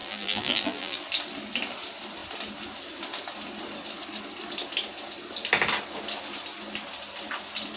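Gram-flour-coated leaf rolls (rikvach) shallow-frying in oil in a pan: a steady sizzle with many small crackles and a sharper pop a little past five seconds in.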